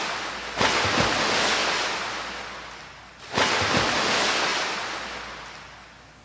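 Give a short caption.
Ocean surf.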